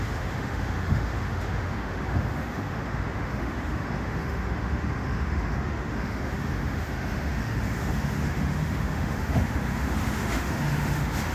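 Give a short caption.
Steady outdoor rushing noise with wind buffeting the microphone, rumbling unevenly, and a few faint knocks.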